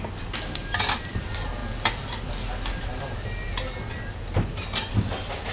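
Okonomiyaki frying on a hot tabletop griddle, a steady sizzle, with two metal spatulas scraping and clicking against the griddle plate several times as it is shaped.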